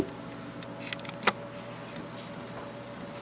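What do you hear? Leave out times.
A few faint, short clicks of glass beads and a metal shank button as a beaded bracelet is handled.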